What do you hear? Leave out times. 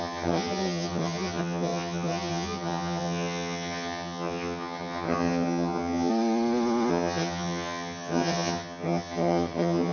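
Dirt bike engine revving up and falling back over and over as it is ridden along a trail, its pitch climbing with each throttle opening and dropping between.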